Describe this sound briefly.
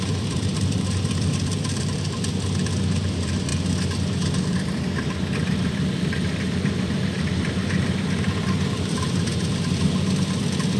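Kubota DC-105X combine harvester's diesel engine running steadily as the machine harvests rice.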